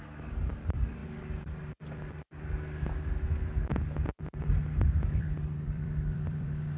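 Steady low hum of a ship's engines and machinery, with a rumble underneath, a few knocks and wind on the microphone. The sound cuts out briefly a few times.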